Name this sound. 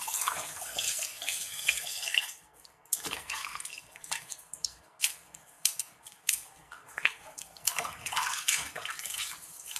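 washing vegetables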